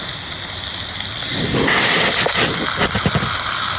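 Food sizzling as it fries in a steel skillet, with a louder swell of sizzle a little under two seconds in, followed by a few short knocks and scrapes of a wooden spatula stirring it.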